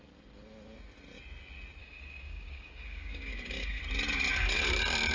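A kid's dirt bike approaching along a rocky trail, its engine growing steadily louder and peaking as it passes close by about five seconds in, then starting to fade.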